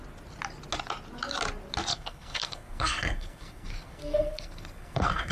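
Clear plastic packaging of an M.2 SSD being handled: a run of irregular sharp clicks and crinkles, the loudest cluster near the end.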